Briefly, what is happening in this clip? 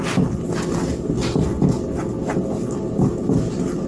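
Liquid poured into a bowl of flour in two pours.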